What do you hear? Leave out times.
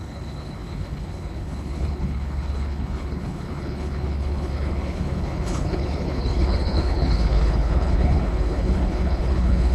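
Diesel power pack of a Greater Anglia Class 755 bi-mode train rumbling deep and steady, growing louder as the train draws in under a footbridge and stops with the power-pack car directly beneath.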